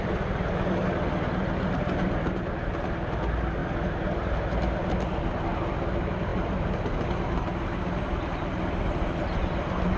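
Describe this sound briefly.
7¼-inch gauge miniature railway train running along the track, heard from a wagon in the train: a steady rumble of the wheels on the rails.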